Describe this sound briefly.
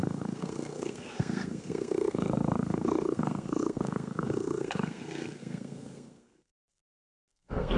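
House cats.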